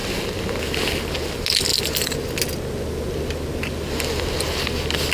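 Fishing tackle being handled: brief clicking and rattling from a baitcasting reel, rod and a hooked topwater lure, loudest about one and a half seconds in and again near the end, over a low steady hum.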